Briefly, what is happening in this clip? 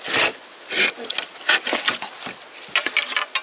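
Hand saw cutting through wood in quick, even strokes. It saws in three bouts.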